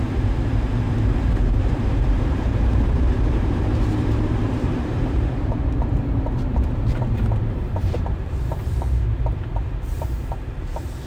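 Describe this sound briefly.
In-cabin sound of a 2022 GMC Sierra AT4-X pickup on the road: its 6.2-litre V8 and tyres make a steady low rumble.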